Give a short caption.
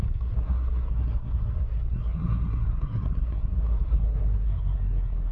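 BMW R1300GS boxer-twin engine under way, its revs rising and falling with the road.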